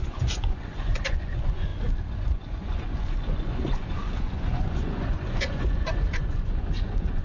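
Wind buffeting the microphone on an open boat at sea, a steady low rumble, with a few faint clicks.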